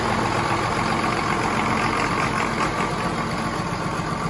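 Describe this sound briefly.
John Deere 7810's 8.1 L six-cylinder diesel engine running at idle after its cam gears were repaired.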